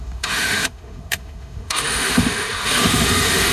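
Cordless screw gun driving a screw through plastic trim panelling: a short burst of the motor, then about two seconds in a longer, steady run of its whine.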